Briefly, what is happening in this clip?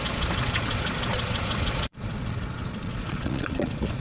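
Car engine idling steadily, with scattered sharp clicks and knocks on top.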